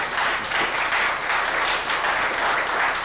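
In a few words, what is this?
applause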